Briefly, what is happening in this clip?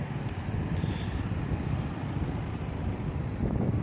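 Blackpool heritage tram running past close by on street track and moving away, a steady low rumble, with wind buffeting the microphone.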